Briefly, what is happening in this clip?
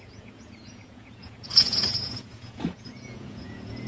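Small birds chirping faintly in riverside brush.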